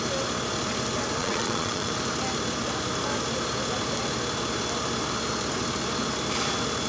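Fire apparatus diesel engine running steadily, driving the pump that feeds the aerial ladder's water stream: a continuous, even drone.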